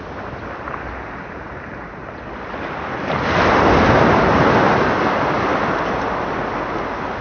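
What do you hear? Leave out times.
Small sea waves breaking and washing up a pebble beach: four slow swells of surf.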